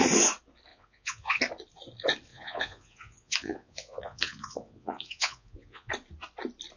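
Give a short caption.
Close-miked slurping of noodles.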